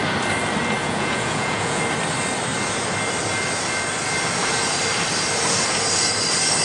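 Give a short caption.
Double-stack container freight train rolling past close by.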